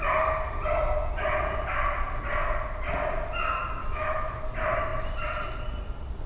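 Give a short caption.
Beagles baying on a rabbit's trail.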